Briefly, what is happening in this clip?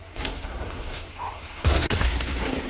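Mountain bike tyres rolling and skidding over loose dirt in several loud passes, with crunching.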